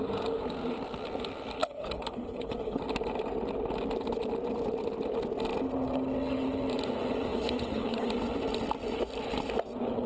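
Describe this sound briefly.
Steady riding noise from a mountain bike picked up by a bike-mounted camera: wind on the microphone, tyres rolling, and the bike and mount rattling.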